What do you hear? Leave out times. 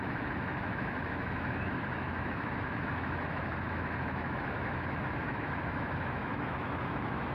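Heavy diesel truck engines idling steadily.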